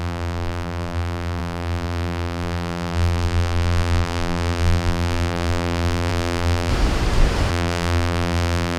菜園溼地公園, Magong City - Wetland Park
In the Wetland Park, Traffic Sound, Birds singing, Forest
Zoom H6 +Rode NT4
23 October 2014, ~11:00